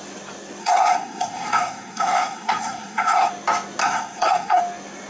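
Slotted spoon stirring mustard seeds in hot oil in a nonstick frying pan. It clinks and scrapes against the pan about ten times in quick succession from about half a second in, each strike with a short ring.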